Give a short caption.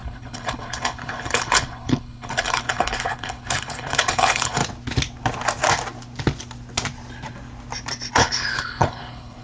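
Crinkling and tearing of wrapping as a 2012-13 Panini Crusade basketball card box is opened and its foil packs taken out, with scattered small clicks and taps of handling.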